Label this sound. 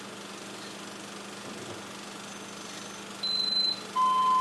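film projector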